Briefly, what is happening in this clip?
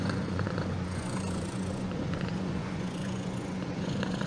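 Black-and-white domestic cat purring quietly and steadily while being stroked on the head and chin, with faint rustling of the hand on its fur.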